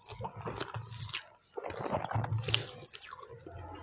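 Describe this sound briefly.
Wet, squelching eating sounds: rice being mixed by hand with coriander paste on a steel plate, and lip-smacking chewing.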